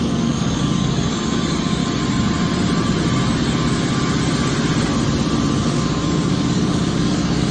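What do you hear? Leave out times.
Hydraulic scrap-metal baler running: its hydraulic power unit hums steadily with a few held tones, the level dipping and swelling slightly as the ram pushes a compressed bale of scrap out of the chamber.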